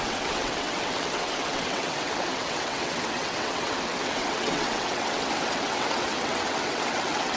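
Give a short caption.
Fast mountain river rushing: a steady, even sound of flowing water.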